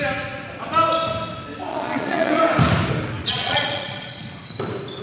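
Live basketball game in a gym: a ball bouncing on the hardwood, high-pitched sneaker squeaks on the floor, and players' calls, all echoing in the hall.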